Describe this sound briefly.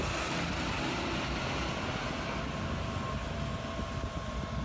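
A wheeled excavator's diesel engine runs steadily with a thin whine, and there are scattered knocks and clanks from the bucket working the fill in the trench.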